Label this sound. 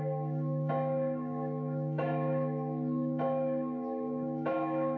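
church bell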